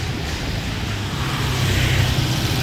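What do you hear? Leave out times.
Street traffic: motor vehicles, motorcycles among them, running and passing on a city road.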